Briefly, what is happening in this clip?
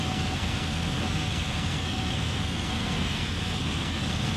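Gleaner S97 combine running steadily while harvesting corn: a continuous machinery drone with a low rumble and a steady whine.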